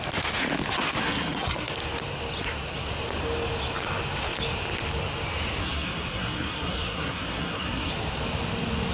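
Scattered clicks and knocks of a phone and eclipse glasses being handled, thickest in the first half, over a steady background hiss.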